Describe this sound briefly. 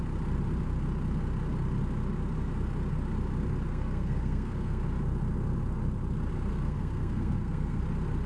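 A motorboat's engine running steadily, heard from on board, with a constant low hum.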